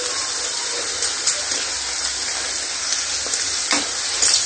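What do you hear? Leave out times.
Karanji dumplings deep-frying in hot oil in a metal kadai: a steady sizzle with many sharp crackles and pops.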